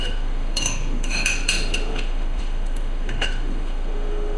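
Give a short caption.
Cutlery clinking and scraping against a dish while eating pasta.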